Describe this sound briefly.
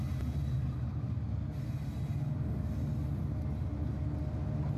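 Passenger express train passing close by: the diesel locomotive's engine drone comes first.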